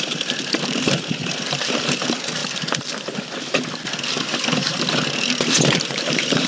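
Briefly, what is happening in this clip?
Trail noise from a YT Jeffsy mountain bike ridden fast down dirt singletrack: tyres rolling over dirt and roots, with constant rattling and rapid knocks from the bike.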